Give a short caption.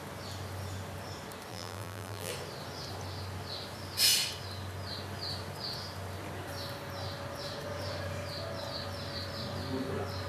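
Small birds chirping in short, quick, repeated calls over a low steady hum.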